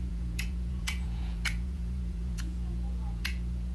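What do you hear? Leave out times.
Purple slime being squeezed and kneaded by hand in a glass bowl, giving irregular short, sharp clicks and pops. A steady low hum runs underneath.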